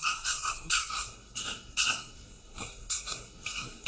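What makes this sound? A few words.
squeaky toy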